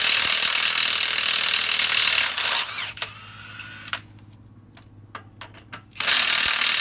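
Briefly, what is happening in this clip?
Cordless impact wrench hammering lug nuts loose on a bus steer wheel.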